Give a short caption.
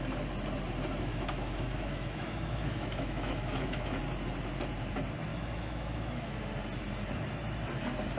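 Hitachi ZX120 excavator's diesel engine running steadily while the boom, arm and bucket are worked hydraulically.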